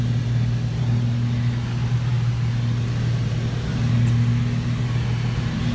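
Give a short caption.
Twin-engine propeller plane's engines droning, heard from inside the passenger cabin in flight: a loud, steady low drone with a slow, uneven pulsing as the two propellers beat against each other.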